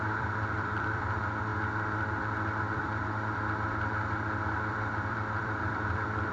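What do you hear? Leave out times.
Airboat's engine and air propeller running steadily while the boat is underway, an even, unbroken drone.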